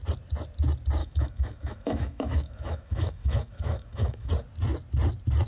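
Stanley utility-knife blades scraped back and forth over dried gloss paint in carpet pile, in quick even strokes about five a second, with two sharper clicks about one and a half seconds in. The scraping breaks up the hardened gloss and loosens the carpet fibres.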